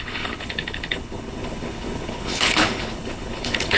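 Plastic buttons and D-pad of a USB gamepad clicking as they are pressed: a quick run of faint clicks in the first second, two louder clicks near the middle, and a few more near the end.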